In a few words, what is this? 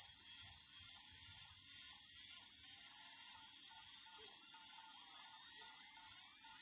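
buzz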